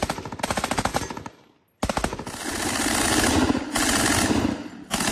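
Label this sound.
machine gun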